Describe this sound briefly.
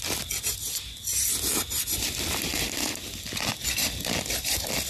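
Dry leaf litter rustling and crackling and soil scraping as termite mushrooms are gripped at the base and pulled up by hand, in irregular crunches and scrapes. A faint steady high tone runs underneath.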